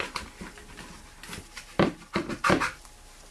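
A wet wipe being pulled from its pack and handled: a few soft clicks and rustles, the loudest a little past halfway.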